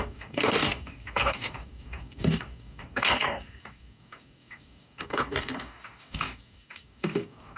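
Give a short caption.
Open Seiko 6139 automatic chronograph movement ticking fast and evenly, its balance still running. Now and then come sharper clicks and taps as metal tools touch the movement and holder.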